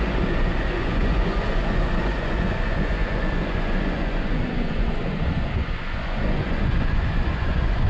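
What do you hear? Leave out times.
Jeep Wrangler driving slowly over a rough off-road trail: a steady low engine and drivetrain rumble with irregular knocks and rattles.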